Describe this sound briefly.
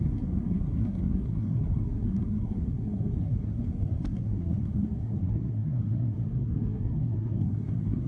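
Steady low rumble of cabin noise inside an Airbus A330-300 on approach: engine and airflow noise heard from a window seat over the wing, even throughout with a faint steady hum in it.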